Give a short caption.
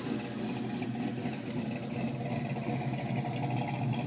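Big-block 454 V8 of a 1970 Chevelle SS, running through Hooker headers and two-chamber Flowmaster mufflers, idling steadily.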